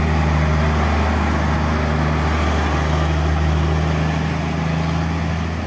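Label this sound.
truck engine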